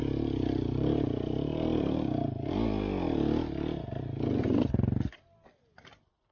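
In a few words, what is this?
dirt bike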